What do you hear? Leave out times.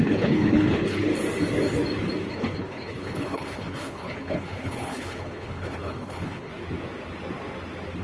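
Indian Railways passenger coach rolling over points and rail joints, its wheels clattering and rumbling.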